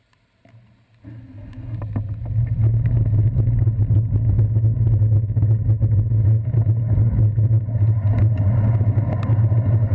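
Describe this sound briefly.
A few light knocks.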